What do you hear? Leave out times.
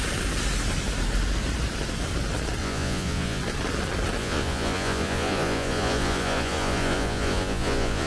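Heavy rain falling on an umbrella held overhead, a dense, even spatter, over a steady low rumble.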